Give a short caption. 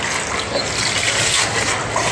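Shallow river water sloshing as a cast net is gathered and pulled up through it.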